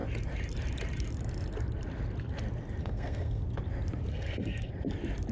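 Steady wind and sea water washing on the rocks, with scattered light clicks and a few sharp knocks in the last second and a half.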